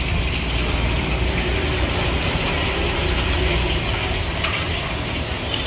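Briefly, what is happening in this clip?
Food-stall cooking sounds: metal ladles, strainers and utensils clinking against aluminium pots and pans in sharp scattered clicks, over a steady low rumble of street traffic.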